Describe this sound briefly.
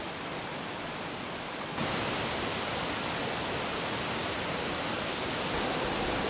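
Mountain waterfall pouring into a rocky torrent: a steady rush of falling water.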